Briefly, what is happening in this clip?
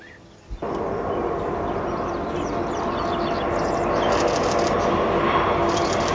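Birds chirping over a quiet background.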